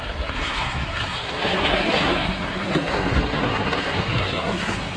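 Water rushing and splashing along the hull of a Wayfarer sailing dinghy moving through choppy water, with wind buffeting the microphone. The rush of water grows louder about two seconds in.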